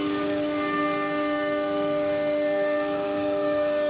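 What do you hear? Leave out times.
CNC router spindle whining steadily as the cutter mills grooves into a cabinet-door board, with a dust-extraction hood over the cut.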